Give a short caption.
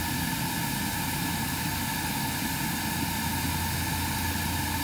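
Oil burner of a live-steam ride-on scale 10-wheeler steam locomotive firing steadily as it stands: an even rushing sound with a low hum that swells and fades, and a couple of steady high tones.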